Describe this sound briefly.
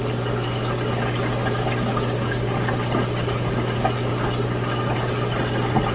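Reef aquarium water circulating: steady trickling and splashing water over a constant low pump hum, with small scattered drips.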